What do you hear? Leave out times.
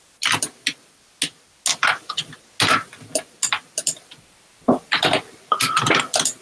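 Computer keyboard keystrokes and mouse clicks, scattered single clicks at irregular intervals with short quiet gaps between them.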